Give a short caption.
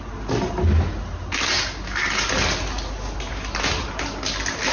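Crinkling and rustling of a plastic instrument sterilisation pouch being handled and opened by gloved hands, with a few sharp clicks.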